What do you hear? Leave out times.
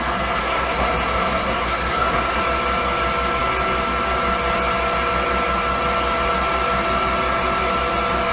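Hand-held hair dryer running steadily, a rush of air with a steady motor whine.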